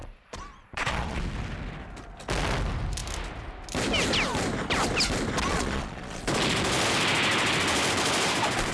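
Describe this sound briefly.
Battle gunfire from a war-drama soundtrack: many rifle and pistol shots overlapping with heavy booms.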